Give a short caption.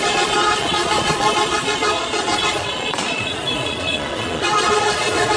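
Several car horns honking at once in celebration, their steady tones overlapping without a break.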